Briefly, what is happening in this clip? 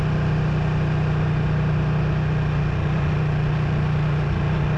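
Ducati Streetfighter V2's 955 cc L-twin engine running under way.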